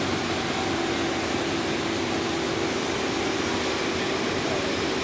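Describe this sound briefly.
Wood-chip-fired cyclone furnace boiler plant running: a loud, steady machine roar with a constant hum.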